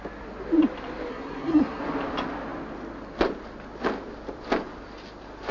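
Pigeons cooing, short low falling coos about once a second, followed by four sharp knocks spaced irregularly over the last few seconds.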